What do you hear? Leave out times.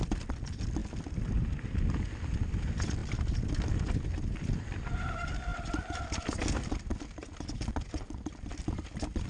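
Mountain bike rattling and thudding over a rocky, rough trail on a fast downhill: tyres, suspension and frame taking rapid knocks, with rumble on the microphone.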